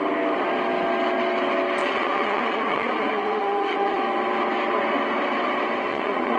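Stryker CB radio receiving only a weak signal on the 11-meter band: a steady static hiss with several faint, steady whistling tones that come and go.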